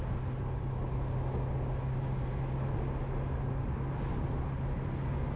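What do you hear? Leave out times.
A motor vehicle running steadily.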